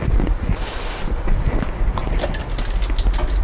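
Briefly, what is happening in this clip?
Collectible figures being shifted by hand on a display-cabinet shelf: a scatter of light knocks and clicks.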